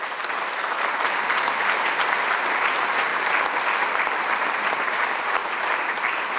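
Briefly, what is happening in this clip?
Audience applauding.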